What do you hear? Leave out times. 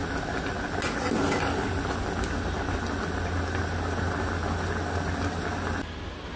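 A ladle clinks a few times against an aluminium pot.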